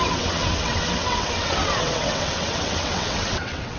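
Steady rush of water from artificial rock waterfalls spilling into a swimming pool. The water noise drops away abruptly near the end.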